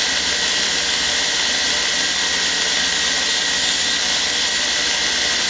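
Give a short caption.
Belt grinder running steadily, its abrasive belt over a 4-inch contact wheel grinding down a curly maple knife handle: a loud, even hiss with a high whine in it.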